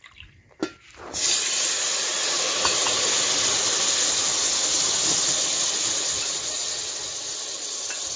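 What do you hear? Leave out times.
Water poured from a glass into hot oil and fried gram flour in an aluminium pressure cooker.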